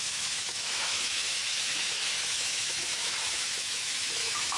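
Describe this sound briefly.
Sliced onions and ripe chillies frying in hot oil in a pan: a steady sizzle.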